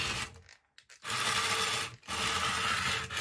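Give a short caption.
Small electric motor and tin gearing of a wire-remote tin toy Chevrolet Corvette Stingray, whirring steadily as the car drives.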